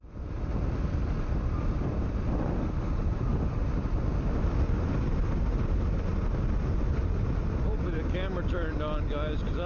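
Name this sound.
motorcycle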